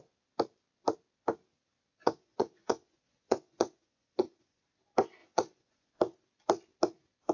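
Stylus tapping on a tablet screen during handwriting: a string of short, sharp, irregular taps, about two a second.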